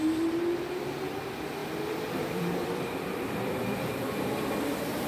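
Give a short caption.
Keihan 8000 series electric train pulling out of an underground station, its motor whine climbing in pitch as it accelerates. Wheel and rail running noise grows louder as the cars pass.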